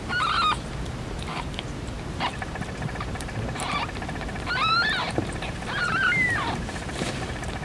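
Newborn kittens squeaking: four short, high mews, some gliding up in pitch and one falling, with a few faint clicks between them.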